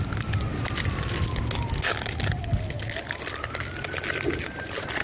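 Card-pack wrapper crinkling and tearing as it is opened, with a distant siren slowly wailing down and back up in pitch.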